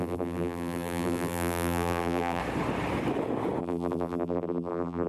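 Jet engines of a Boeing 747 freighter running as it moves along the ground, a steady dense noise with wind buffeting the microphone.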